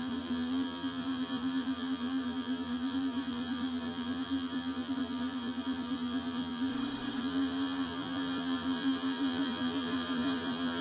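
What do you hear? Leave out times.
Homemade four-cylinder compressed-air engine with push-pull valves running steadily on compressed air, a continuous drone over a hiss.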